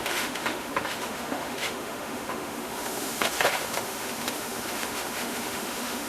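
Hot cooking oil in a stovetop pot crackles lightly. About three seconds in, a batch of coated chicken gizzards goes in and the oil breaks into steady frying and sizzling.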